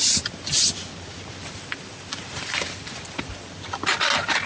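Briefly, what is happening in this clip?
Close-up leatherworking handling sounds: a knife drawn in several long strokes through crocodile leather along a steel ruler, between clicks and scrapes of the ruler and the hide being moved on a cutting mat.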